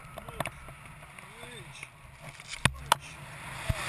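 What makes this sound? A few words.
wind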